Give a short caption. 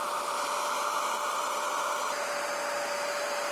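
Bissell Spot Clean Pro carpet extractor running steadily: a constant motor whine with a rushing suction hiss as the hand tool sprays and draws dirty water out of a carpet floor mat.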